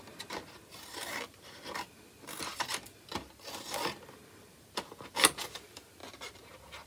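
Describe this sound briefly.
Scissors snipping through patterned paper in a run of faint, irregular cuts, with some rubbing of the paper as it is handled.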